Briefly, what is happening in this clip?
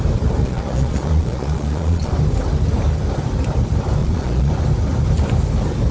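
Wind buffeting the microphone over the steady low rumble of a small fishing boat at sea.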